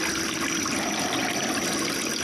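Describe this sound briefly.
Three water jets from a small electric pump splashing and trickling into a funnel.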